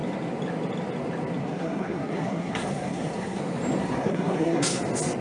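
Cab noise of a Scania K270 city bus under way: the diesel engine and road noise run steadily, and the engine note climbs in the second half as the bus accelerates. An air hiss comes in about two and a half seconds in, and two short sharp hisses follow a couple of seconds later.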